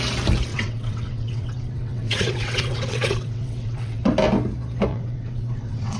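Water splashing into a large stockpot of soup broth as it is filled, in a few short pours, with a sharp knock about three and a half seconds in. A steady low hum runs underneath.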